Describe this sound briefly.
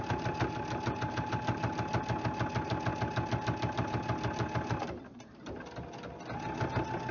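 Electric sewing machine top-stitching through layered cotton fabric: a fast, even rattle of needle strokes over the motor's whine.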